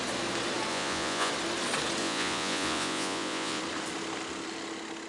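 Porsche 911's flat-six engine running as the car pulls away, a steady drone that fades out near the end.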